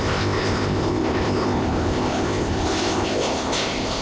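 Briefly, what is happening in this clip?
Jet engines of a Boeing 767 freighter on final landing approach, gear down: a loud, steady rumble with a faint whine over it.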